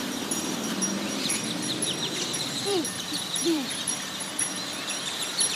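A large flock of blackbirds chattering: many overlapping short chirps and squeaks. Two short low sliding sounds stand out about three seconds in, over a steady low hum.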